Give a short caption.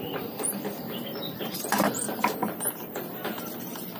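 A few sharp clicks and knocks of small hardware and tools being handled and set down on a plywood panel on a wooden workbench.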